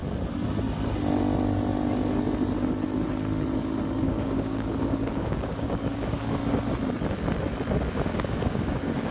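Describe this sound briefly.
Small motorcycle engine running at fairly steady cruising revs.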